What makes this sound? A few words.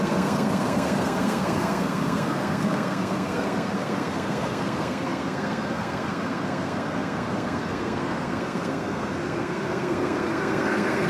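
freight train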